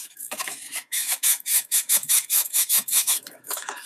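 Fingers rubbing firmly back and forth over cardstock, creasing it down over the inner edge of a card frame. Heard as a quick, rhythmic run of short scratchy rubbing strokes, strongest from about a second in.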